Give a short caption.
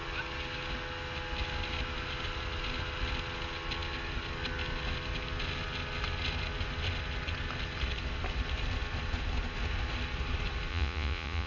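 Twin Yamaha 200 outboard motors running steadily with the boat under way at speed: a constant engine drone with a low rumble, over a rush of wind and water.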